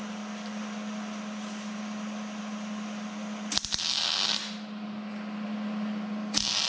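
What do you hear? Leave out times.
Wire-feed (MIG) welder laying short stitch welds on 1/4-inch steel flat bar.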